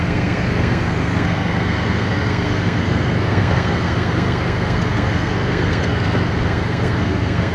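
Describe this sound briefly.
Motor ship's engine running steadily with a low hum, over the rush of churning water.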